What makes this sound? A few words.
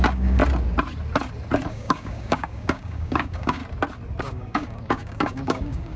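spatula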